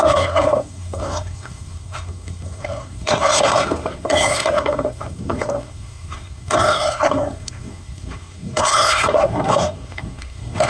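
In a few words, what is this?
stirring pan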